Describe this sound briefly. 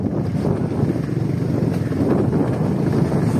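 A 70cc motorcycle engine running steadily under way, mixed with wind buffeting the microphone.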